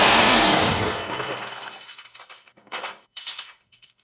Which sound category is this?
Sound effects > Objects / House appliances